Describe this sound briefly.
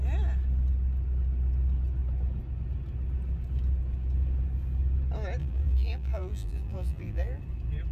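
Steady low rumble of a car's engine and tyres, heard from inside the cabin as it drives slowly along a paved road.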